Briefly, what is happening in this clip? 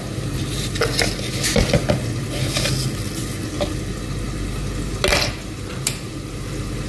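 Scattered clinks and knocks of utensils against a bowl and dishes, about a dozen at irregular spacing.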